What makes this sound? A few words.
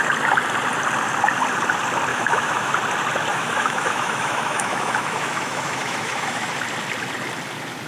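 background noise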